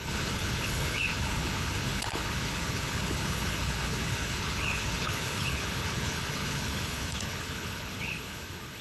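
Outdoor ambience: a steady low background noise with short, high chirps now and then. Two quick clicks come close together about two seconds in, and the sound fades out near the end.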